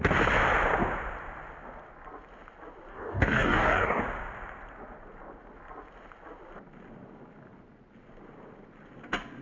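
Two shotgun shots at a flushed quail, about three seconds apart, each trailing off in a long echo. A short sharp click comes about eight and a half seconds in.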